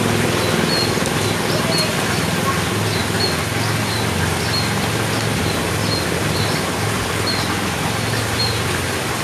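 Outdoor ambience: a small animal's short, high chirp repeats about once or twice a second over a steady low hum.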